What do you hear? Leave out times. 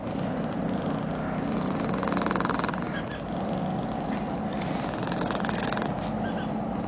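Orange-and-white cat purring steadily while being stroked, over the light rustle of a hand rubbing its fur.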